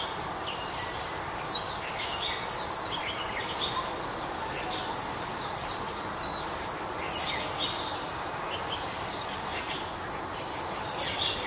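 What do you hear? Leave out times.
White-eyes calling.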